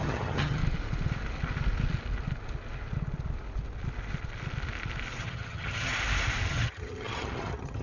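Wind buffeting the microphone of a camera mounted on an electric hub-motor trike moving over snow and ice. A heavy low rumble drops away suddenly about six and a half seconds in, just after a short burst of hiss.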